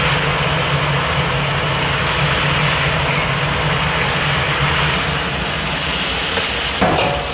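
Prawns sizzling as they fry in oil and chilli paste in a stainless-steel wok, stirred with a wooden spatula, over a steady low hum. A brief sharp knock about six and a half seconds in.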